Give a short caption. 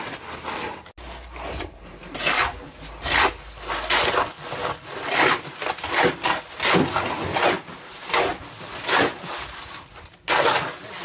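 Shovels scraping and turning wet concrete mix on hard ground as it is mixed by hand.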